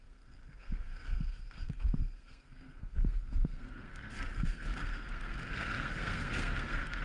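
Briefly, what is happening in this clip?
Wind rushing over the microphone of a camera moving downhill, mixed with the hiss of sliding over snow.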